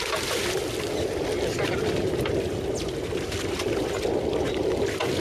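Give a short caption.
A fishing boat's engine running with a steady drone, with water splashing alongside the hull and a few sharp clicks and knocks on board.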